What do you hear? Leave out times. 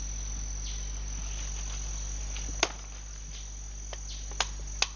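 Machete chopping bamboo.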